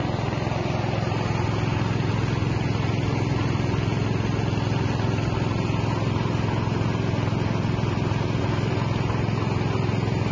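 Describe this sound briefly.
Engine-driven Carlton rice milling machine running steadily under load, hulling and milling paddy into white rice. The machine noise is even and unchanging.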